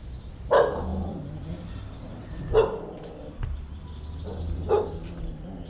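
A dog barking three times, about two seconds apart, each bark short and sharp.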